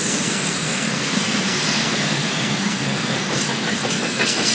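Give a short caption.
An eastbound BNSF double-stack container train rolling past, its steady wheel-on-rail rumble broken by occasional high-pitched wheel squeals and a few sharp clacks.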